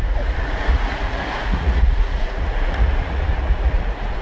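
Strong wind buffeting the microphone in a gusty, low rumble, over the rush of wind and rough seas around a sailboat.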